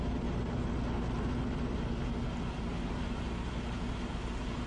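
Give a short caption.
Diesel being pumped into a truck's fuel tank through a dispenser nozzle.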